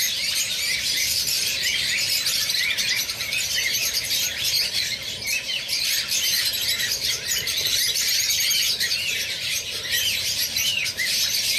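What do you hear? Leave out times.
A flock of rosy-faced lovebirds chattering: a dense, continuous stream of many overlapping high-pitched chirps and squeaks.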